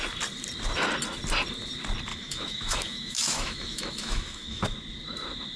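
Footsteps walking over grass and dry fallen leaves: irregular crunches about one or two a second, the sharpest about three seconds in, over a faint steady high tone.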